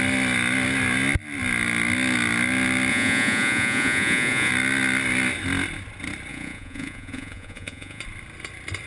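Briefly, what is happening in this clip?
Dirt bike engine running hard at high revs, its pitch wavering, as it climbs a sand dune.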